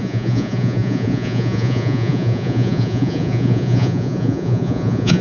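Hampton Bay Regatta 30-inch ceiling fan running, with a steady low motor hum and a soft rush of air from the blades. In the last half second its pull chain is tugged, giving a quick run of sharp clicks from the chain and switch.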